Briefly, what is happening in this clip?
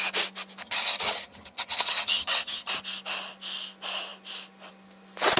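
A boy's voice and breath close to the microphone: a run of short breathy huffs and hisses with a few clicks.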